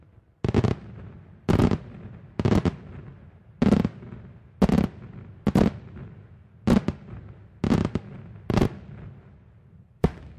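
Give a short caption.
Daytime aerial firework shells bursting overhead.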